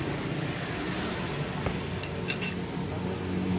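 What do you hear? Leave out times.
Steady rumble of road traffic.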